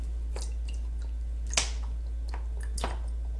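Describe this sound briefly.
Lime juice squirted from a plastic squeeze bottle into a small glass: a handful of short squirts and clicks.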